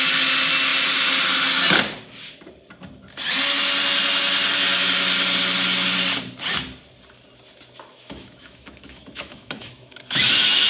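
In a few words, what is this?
cordless drill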